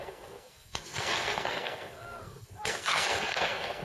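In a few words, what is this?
gunshot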